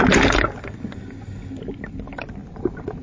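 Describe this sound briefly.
Underwater.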